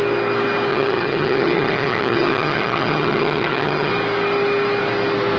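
Commercial upright vacuum cleaner running steadily while pushed over carpet, picking up dry soil: a constant motor tone over a loud rush of air.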